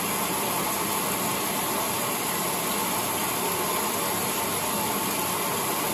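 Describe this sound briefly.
Late-1970s Maytag A806 top-loading washing machine running steadily with a large load of sheets: an even whir and wash of water, with no change in pace.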